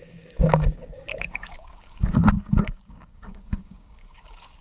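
Seawater sloshing and splashing against a camera held at the sea surface, with heavy low splashes about half a second in and again around two and a half seconds in, among small clicks of water.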